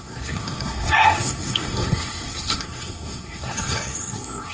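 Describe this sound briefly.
A dog barking.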